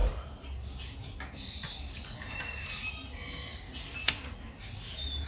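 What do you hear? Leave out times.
Small birds chirping steadily in the background.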